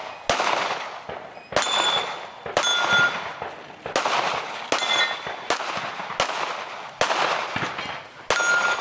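A string of about ten gunshots, fired at an uneven pace of roughly one a second. Several are followed by the brief ring of steel targets being hit.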